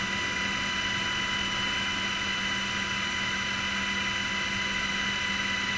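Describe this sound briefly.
Helicopter running steadily while taxiing, heard from inside the cockpit: a constant whine of several high steady tones over a low drone.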